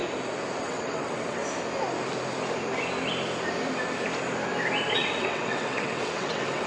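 Forest ambience: a steady hiss of insects, with a bird's short call that climbs in pitch in little steps, heard three times, about two and a half and four and a half seconds in and near the end.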